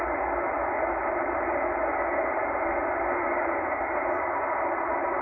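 Shortwave receiver static from a Tecsun H-501X in upper-sideband mode, tuned to an empty utility channel near 12.577 MHz: a steady, even hiss with a sharp upper cutoff set by the receiver filter, and no signal in it.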